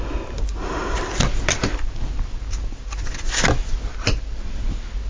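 Tarot cards being handled on a table: a soft rustling with a few sharp clicks and snaps, a pair about one and a half seconds in and another pair about three and a half seconds in.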